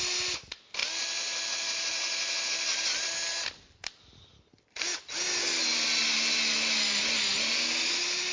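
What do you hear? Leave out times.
Cordless drill driving a 5/16-18 tap into drilled holes in a cast-iron casting, cutting threads.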